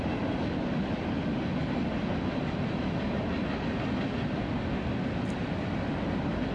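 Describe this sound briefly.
BNSF freight train's cars rolling past a grade crossing at steady speed, a continuous noise of wheels running on the rails.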